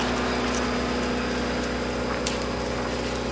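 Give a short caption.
Grass and brush fire burning with a few sharp crackles and pops, over a steady engine hum from a machine running nearby.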